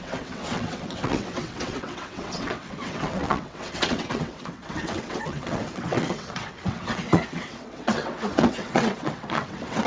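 A dog and a person scuffling in rough play on the floor: irregular rustling and knocking sounds.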